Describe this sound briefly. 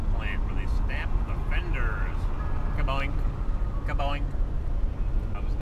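Steady low road and engine rumble inside the cabin of a vehicle moving at highway speed, with indistinct voices heard at times over it.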